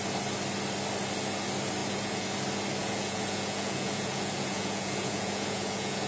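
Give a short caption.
Hotpoint Ariston front-loading washing machine running, its drum motor giving a steady hum at an even level.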